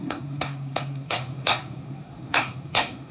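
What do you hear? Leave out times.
A tarot deck being shuffled by hand, the cards giving about eight sharp clicks at uneven spacing over a steady low hum.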